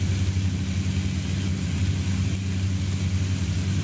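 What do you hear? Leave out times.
Loud, steady low mechanical hum that does not change.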